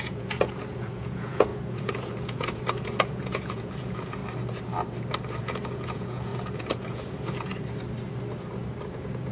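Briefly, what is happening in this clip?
Scattered light clicks and rattles of insulated wire connectors and wires being handled and pushed onto terminals inside a sheet-metal switch box.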